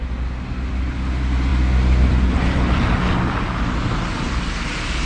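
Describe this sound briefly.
A motor vehicle's engine running with a low hum.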